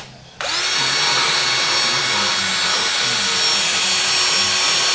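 Cordless angle grinder cutting a metal tube. It stops briefly just after the start, spins back up with a rising whine, and runs steadily through the cut.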